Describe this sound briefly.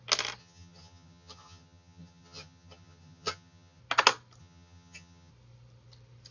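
Scattered sharp clicks and clinks of a small hard-plastic toy snow globe being handled and turned in the hands.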